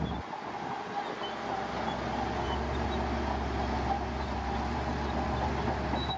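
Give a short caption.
Shantui crawler bulldozer's diesel engine running steadily under load as it pushes sand. The engine note shifts abruptly several times.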